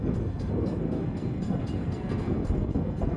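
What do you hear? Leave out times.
Railroad crossing bell ringing with rapid, evenly spaced strikes while the crossing signal is active, over a low rumble of road and wind noise.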